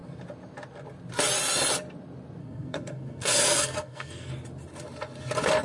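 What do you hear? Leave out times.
Plastic housing and parts of a Taurus G1800 vacuum cleaner being handled during disassembly: scattered clicks, knocks and rattles of plastic.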